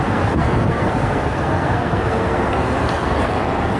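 Steady outdoor background noise, a low rumble with no distinct events.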